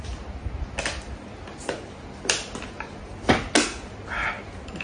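A handful of separate sharp knocks or clicks, about five in all, two of them in quick succession about three and a half seconds in, over a low steady rumble.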